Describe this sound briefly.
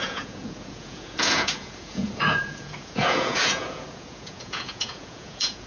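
Irregular metal clinks and knocks, some with a short ring, of dumbbell weight plates being handled while a dumbbell is re-loaded.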